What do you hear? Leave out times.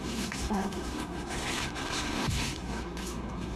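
Foil sandwich wrapper crinkling as it is handled, with scattered small clicks and close-up chewing sounds. A faint steady hum runs underneath.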